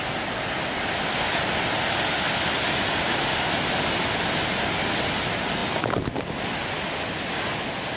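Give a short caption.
Heavy storm surf breaking on a rocky shore.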